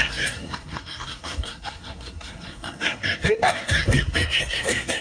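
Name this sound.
beat and laughter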